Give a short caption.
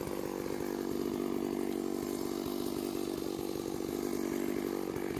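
Stihl chainsaw running steadily at low speed.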